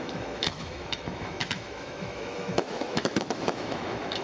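Fireworks display: aerial shells bursting with sharp bangs and crackles, a quick string of bangs about two and a half to three and a half seconds in.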